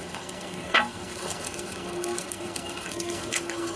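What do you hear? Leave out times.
Spanners and other metal hand tools clinking and clattering as they are picked up, sorted and set down.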